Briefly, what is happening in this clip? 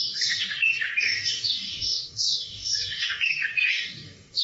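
Small birds chirping and singing continuously, many short high chirps overlapping.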